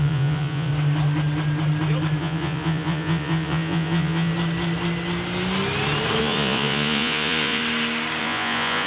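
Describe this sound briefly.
A turbocharged diesel Pro Stock pulling tractor engine (Case IH Magnum) builds boost against the sled, with its turbo whistle rising.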